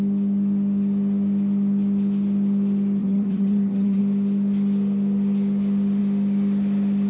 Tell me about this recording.
Fachgebiet Bionik und Evolutionstechnik, Technische Universität Berlin, Ackerstraße, Berlin - Great wind tunnel spinning up and down. The department for bionics and evolutionary technology of Technische Universität Berlin is located in the former AEG building. You can hear the great wind tunnel spinning up and down. Many thanks to Dipl.-Ing. Michael Stache for his kind admission. [I used an MD recorder with binaural microphones Soundman OKM II AVPOP A3]